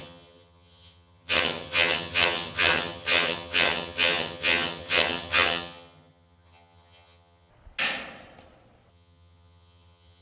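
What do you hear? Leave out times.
Hammer striking the metal tailgate and hinge of an old pickup's cargo bed.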